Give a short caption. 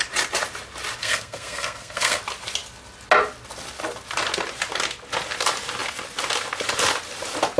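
Plastic postal packaging crinkling and rustling as it is slit with a knife, torn open and handled while items are pulled out.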